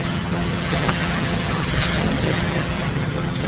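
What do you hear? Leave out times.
Wind rushing on the microphone over the steady low drone of a ship's engine and the wash of the sea, all at an even level.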